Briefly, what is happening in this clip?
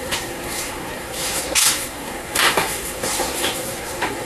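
A few short knocks and rustles as an idle, switched-off DeWalt random orbital sander and its cord are handled, over a steady low hum.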